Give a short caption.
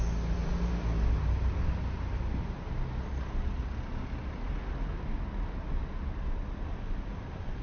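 City street traffic: the steady rumble of car and bus engines and tyres.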